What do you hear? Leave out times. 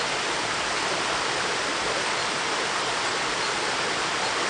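Steady rushing noise of running water.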